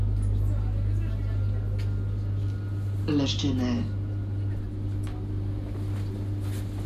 Train station, Leszczyny, Poland - (57) Arriving to Leszczyny by train
Arriving to Leszczyny by train.
binaural recording with Soundman OKM + Sony D100
sound posted by Katarzyna Trzeciak